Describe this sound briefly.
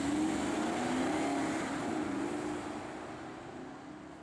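Car engines in two short clips. First an engine is revved, its pitch falling and rising.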